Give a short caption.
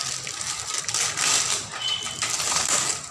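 Clear plastic protective film being peeled and crinkled off a stainless-steel shoe rack, a continuous rustling crackle with small ticks and light metal taps.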